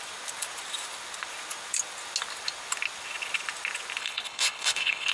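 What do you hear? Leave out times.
Knife cutting a wooden spoon blank braced against a wooden bib.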